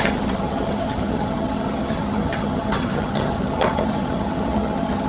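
A felt-tip marker scratches a short mark against a metal ruler, then a quiet room with a few faint ticks and one sharper click about three and a half seconds in as the ruler and marker are set down on the table.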